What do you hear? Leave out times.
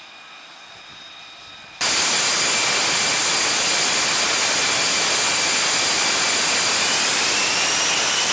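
F-35B's Pratt & Whitney F135 turbofan jet engine.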